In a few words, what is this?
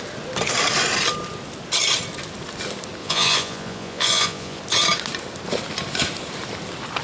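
footsteps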